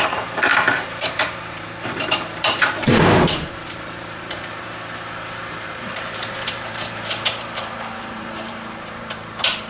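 Small metal parts clinking and tapping as the cush-drive gear, washer and nut are fitted onto the crankshaft of an Ariel Square Four engine, with one heavier knock about three seconds in.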